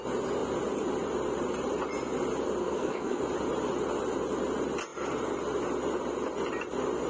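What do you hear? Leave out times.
Truck-mounted borewell drilling rig drilling, its air-driven down-the-hole hammer making a dense, steady hammering rattle over the rig's engine and compressor.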